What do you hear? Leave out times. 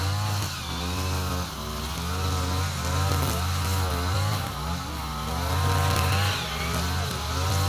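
Backpack brush cutter with nylon trimmer line, its small engine running continuously and revving up and down over and over.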